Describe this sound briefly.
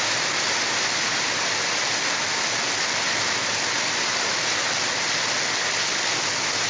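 Heavy cyclone rain pouring down onto a wet street, a dense, steady hiss of the downpour hitting the road.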